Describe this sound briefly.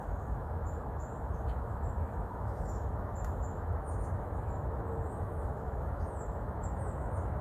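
Outdoor woodland ambience: a steady low rumble with many faint, short, high-pitched chirps scattered through it.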